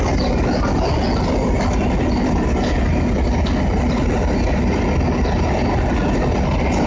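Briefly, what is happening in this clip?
Two SNCF BB 67400 diesel-electric locomotives coupled in multiple, their engines running steadily with a deep, even drone.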